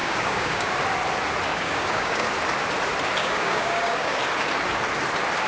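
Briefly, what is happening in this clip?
Large concert-hall audience applauding steadily.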